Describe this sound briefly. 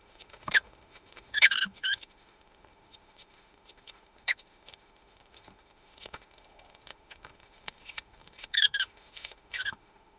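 Snow crab shells being cracked and picked apart by hand, with scattered sharp cracks and wet, squeaky mouth sounds of eating the crab meat.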